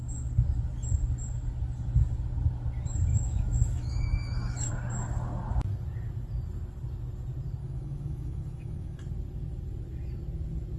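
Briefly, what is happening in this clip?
Cats drinking and eating.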